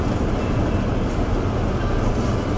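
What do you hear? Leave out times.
Combine harvester running while cutting standing grain: a steady, low mechanical drone of engine and machinery, heard from inside the cab.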